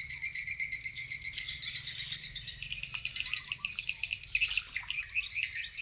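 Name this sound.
chirping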